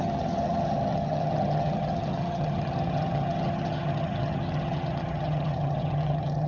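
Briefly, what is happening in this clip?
Infiniti G37 sedan's 3.7-litre VQ V6 engine, heard from behind the car: running steadily at low revs.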